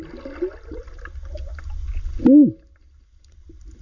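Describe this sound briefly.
Water gurgling close to the microphone.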